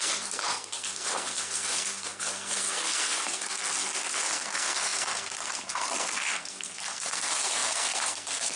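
Plastic bags of Lego Duplo bricks and track pieces crinkling and rustling as they are handled, with light clicks and clatter of the plastic pieces.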